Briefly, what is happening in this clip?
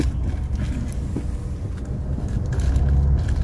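Low, steady rumble of a bus engine heard from inside the bus as it creeps through heavy city traffic.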